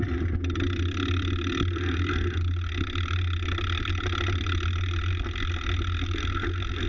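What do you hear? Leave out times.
Steady rumbling riding noise of a BMX bike being ridden on wet pavement in the rain, picked up by a camera clamped to its frame.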